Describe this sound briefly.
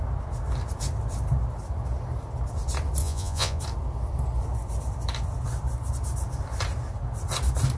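Cloth rag rubbing and scrubbing a small metal rifle action part, with light metallic clicks and handling sounds over a steady low hum.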